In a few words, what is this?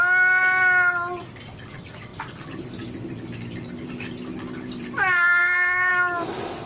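cat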